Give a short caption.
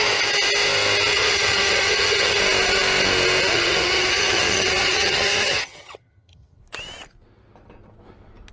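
Cordless drill with a half-inch masonry bit boring anchor holes into a brick pillar.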